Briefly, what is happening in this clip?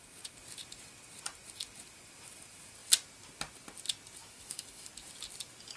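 Light, quick tapping of a microfiber cloth pounced with a fingertip onto a stencil laid over a foil-tape tag, dabbing alcohol blending solution through it to lift the ink.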